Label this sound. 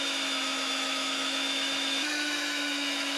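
magnetic drill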